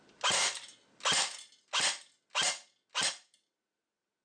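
Airsoft gun shots: five sharp pops about two-thirds of a second apart, BBs striking a paper target, then a fainter sixth shot near the end.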